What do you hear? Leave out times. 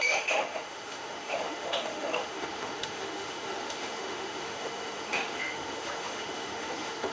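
Samsung WF8804RPA front-loading washing machine in its main wash.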